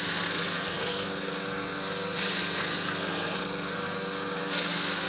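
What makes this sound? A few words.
machine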